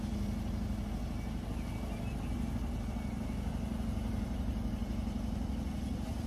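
Large crawler bulldozer's diesel engine running steadily with a deep rumble, starting abruptly and cutting off just before the end.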